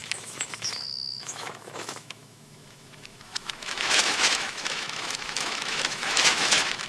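Newspaper pages rustling and crackling as a broadsheet is opened and handled: light crackles and taps at first, then two longer swells of rustling in the second half.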